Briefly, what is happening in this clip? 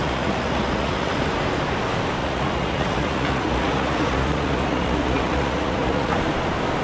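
Motorboat under way: a steady, loud rumbling rush of engine and water, with wind buffeting the microphone.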